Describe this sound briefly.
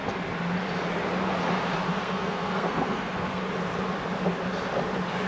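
Road traffic, cars passing on the roadway alongside, heard over a steady rushing noise with a low hum.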